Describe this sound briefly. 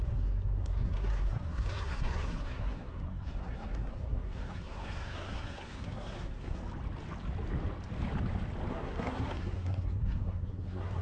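Seawater splashing and lapping around a swimmer moving at the surface, with scattered short splashes over a steady low hum.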